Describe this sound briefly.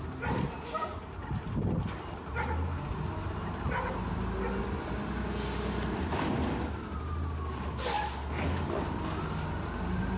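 Automated side-loader garbage truck working curbside carts: the engine revs up and settles again and again as the lifting arm cycles, with air-brake hisses and sharp knocks of carts being tipped into the hopper.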